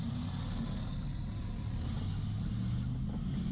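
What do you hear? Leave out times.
Off-road vehicle engine running steadily as it drives along a rough dirt trail, a continuous low drone.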